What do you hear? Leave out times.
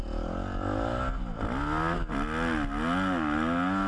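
Yamaha YZ250F four-stroke single-cylinder dirt bike engine heard from on the bike.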